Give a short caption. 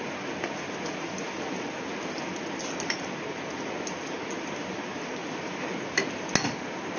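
Hammer tapping a new oil seal into the rear axle's wheel-bearing housing.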